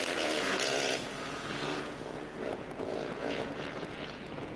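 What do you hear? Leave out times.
A pack of small racing buggies' engines revving together, their pitches rising and falling as they drive past.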